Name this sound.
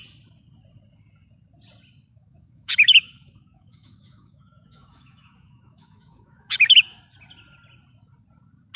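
bulbul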